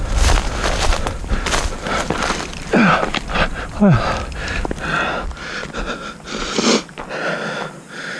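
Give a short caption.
Footsteps along a narrow dirt path between tea bushes.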